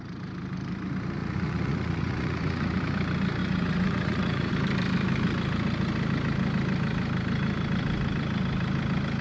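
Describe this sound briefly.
Land Rover Freelander 2's engine idling steadily.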